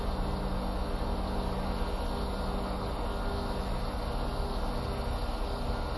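A steady, dense droning noise with several sustained low tones underneath, unchanging throughout.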